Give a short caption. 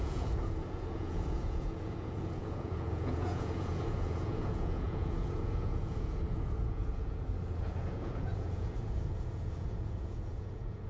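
Hitachi 470 demolition excavator running, its diesel engine and hydraulics droning steadily, with scattered clanks and crunches of concrete rubble as it works.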